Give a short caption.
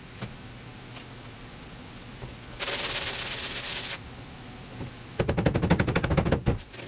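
Compressed-air blow gun hissing in several bursts as it blows sanding dust off body filler.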